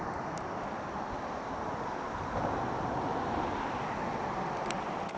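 Steady traffic noise from the interstate highway bridge overhead: a continuous rush of tyres on the road deck that swells a little about two and a half seconds in.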